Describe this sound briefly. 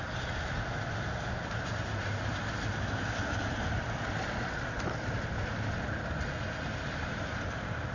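Steady wind blowing through trees and shrubs, with a low rumble underneath.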